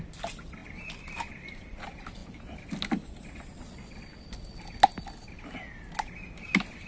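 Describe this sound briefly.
Scattered knocks and rustles of a caught toman (giant snakehead) and a mesh keep net being handled against a wooden boat. Behind them, repeated short bird calls falling in pitch, and now and then a high, steady whistle.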